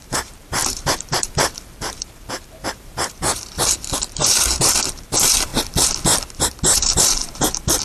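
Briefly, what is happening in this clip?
European hedgehog foraging right at the trail camera, a rapid run of small scratching and crunching clicks and scrapes.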